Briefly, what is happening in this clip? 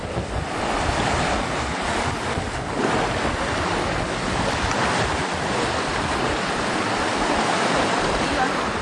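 Sea waves washing onto a beach, with wind rumbling on the microphone.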